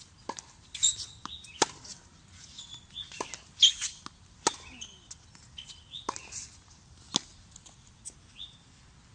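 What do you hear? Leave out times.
Tennis balls struck by racquets and bouncing on a hard court during a baseline rally.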